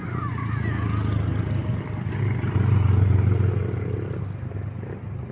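Motor vehicle engine and road noise heard while riding along, a steady low hum that swells about halfway through and then eases off.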